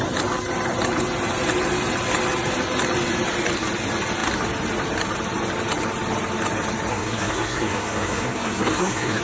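Automatic fold-wrapping machine for bouillon cubes running: a steady hum under a dense, rapid mechanical clatter.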